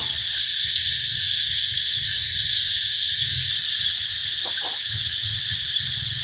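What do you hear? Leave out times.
Steady high-pitched drone of insects, crickets or cicadas, with a few faint rustles and knocks mixed in.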